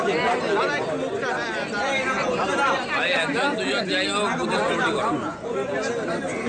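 Several people talking at once in overlapping, unintelligible conversation.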